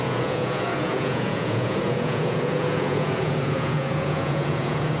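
Several dirt-track sport modified race cars' engines running hard together around the oval, a loud, steady drone with no let-up.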